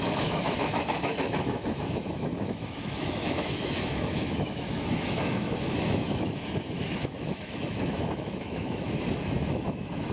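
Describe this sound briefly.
A freight train of double-stack intermodal well cars rolling past, a steady rumble and clatter of steel wheels on rail with clicks over the rail joints.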